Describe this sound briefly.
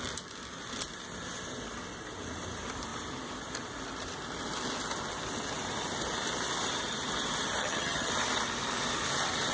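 HO scale model diesel locomotives, nine coupled together, running on the rails.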